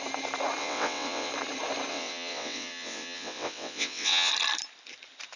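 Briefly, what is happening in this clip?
Bicycle rolling along a dirt woodland trail, with scattered clicks and rattles from the bike.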